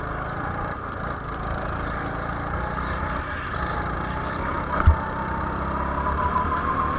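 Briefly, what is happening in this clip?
Go-kart engine heard from onboard the kart, its pitch climbing and dropping over and over as it accelerates out of corners and eases off into them.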